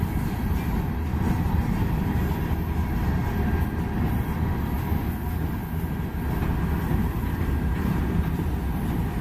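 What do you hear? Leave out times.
Freight train's tank cars and covered hopper cars rolling past.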